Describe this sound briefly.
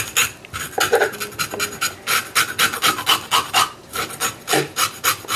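Kitchen knife cutting and scraping fish on a wooden cutting board: runs of quick rasping strokes and taps as the flesh is filleted and the skin worked over.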